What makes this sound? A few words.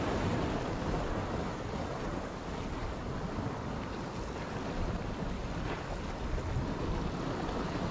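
ocean waves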